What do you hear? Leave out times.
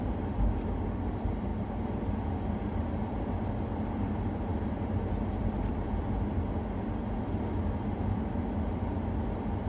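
Steady low rumble that holds the same level throughout, with no distinct knocks or changes.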